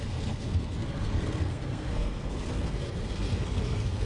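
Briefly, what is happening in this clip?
A car driving through flooded streets, heard from inside the cabin: a steady low rumble of engine and tyres with a constant hiss of water thrown up from the road and rain.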